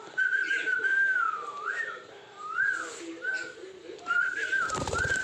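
Whistling: a single clear tone rising and falling in short wavering phrases, with a brief rustling burst about four and a half seconds in.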